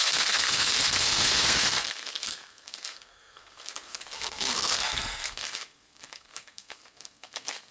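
Plastic snack packet being shaken hard for about two seconds to mix in its seasoning, the snack pieces rattling inside and the plastic crinkling, followed by a shorter shake around four and a half seconds in and then lighter crinkling of the packet.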